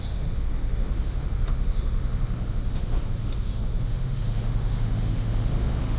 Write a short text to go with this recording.
Fishmonger, Scrape off scales, The sound of birds, Traffic sound, Vendors